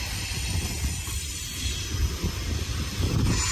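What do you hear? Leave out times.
Double-stack container train's well cars rolling past, a steady rumble of wheels on rail.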